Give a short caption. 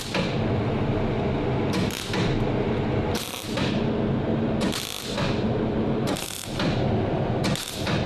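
MIG welder laying a row of short tack welds on a thin sheet-steel door patch.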